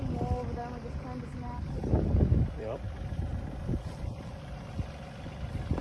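Wind buffeting the phone's microphone in an open field: a low, uneven rumble with a stronger surge about two seconds in.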